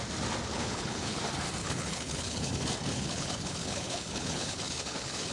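Strong wind and rain hitting a car, heard from inside the cabin: a loud, steady rushing noise with no let-up. It comes from winds near a tornado that are put at about 100 miles an hour.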